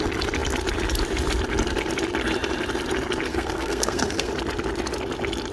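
A pot of pondu (cassava leaves) with fish simmering, bubbling steadily with many small pops and crackles.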